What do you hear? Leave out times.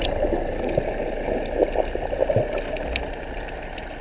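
Muffled underwater sound from a submerged camera: a steady low rush of seawater with gurgling and bubbling, and a few sharp clicks.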